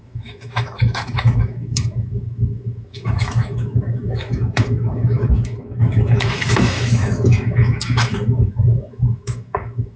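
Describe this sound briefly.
Irregular small clicks and taps of a precision screwdriver, tiny screws and a small metal connector bracket being handled on the opened MacBook Air's internals, over a low steady hum.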